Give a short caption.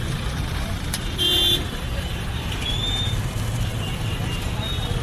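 Road traffic noise.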